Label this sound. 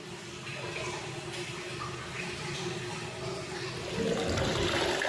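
running water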